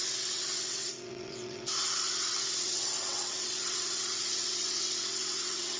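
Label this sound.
spray gun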